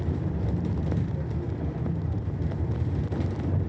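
Cabin noise inside a moving trolleybus: a steady low rumble of tyres and running gear, with scattered light rattles.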